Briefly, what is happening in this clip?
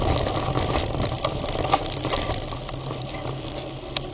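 Mountain bike riding over a dirt trail: a steady rumbling noise from the knobby front tyre and the jostling bike and handlebar camera, with a few sharp clicks and knocks.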